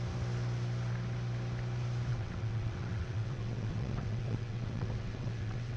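Small speedboat's outboard motor running steadily at cruising speed, a constant low drone, with water rushing along the hull.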